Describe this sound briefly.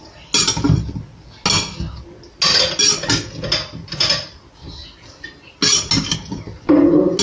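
Metal utensils clinking, tapping and scraping against a ceramic bowl in irregular bursts as raw hilsa fish pieces are tossed in spices.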